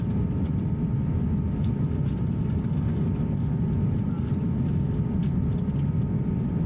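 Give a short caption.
Cabin noise of an Airbus A350-900 taxiing: a steady low rumble from the idling Rolls-Royce Trent XWB engines, with a thin steady whine running through it.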